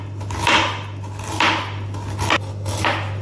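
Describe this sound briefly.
Chef's knife slicing peeled ginger on a plastic cutting board.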